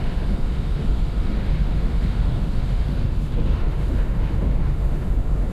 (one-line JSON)
{"title": "Zentralbibliothek @ TU Berlin - Fensterschließung", "date": "2022-02-10 14:33:00", "description": "Special Thanks to the Pförtner for opening the windows for me", "latitude": "52.51", "longitude": "13.33", "altitude": "36", "timezone": "Europe/Berlin"}